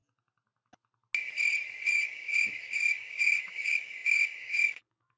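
Cricket chirping, a high-pitched pulsing trill repeating about twice a second, with a comic 'crickets' effect's abrupt start about a second in and an abrupt cut-off about a second before the end.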